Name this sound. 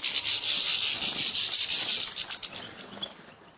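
goldfinch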